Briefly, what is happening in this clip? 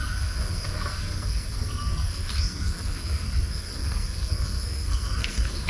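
Rural outdoor ambience: steady high-pitched insect drone over a low wind rumble on the microphone, with a few short rising bird chirps and faint clicks.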